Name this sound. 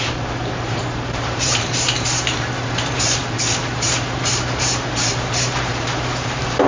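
spray paint can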